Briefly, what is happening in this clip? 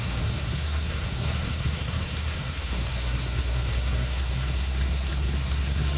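Interior of a Scania OmniExpress coach on the move: a steady low engine drone under a loud, even hiss of the air conditioning.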